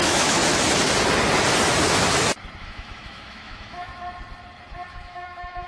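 A fast torrent of floodwater rushing loudly and steadily around a half-submerged truck, cutting off suddenly about two and a half seconds in. A much quieter stretch follows, with a faint high, steady tone from about four seconds in that breaks off now and then.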